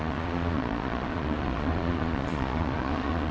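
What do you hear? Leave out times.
Mitsubishi pallet-type autoslope (inclined moving walkway) running steadily: a continuous mechanical drone with a steady low hum.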